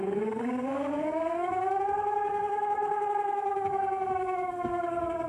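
A JBL portable Bluetooth speaker playing a recorded outdoor warning siren: a loud wail of two tones sounding together that winds up in pitch over about two and a half seconds, holds, then slowly falls toward the end.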